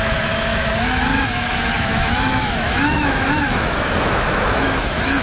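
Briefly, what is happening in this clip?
FPV quadcopter's brushless motors whining, the pitch rising and falling with throttle as it banks and dives, over a heavy rush of wind and prop wash on the onboard microphone.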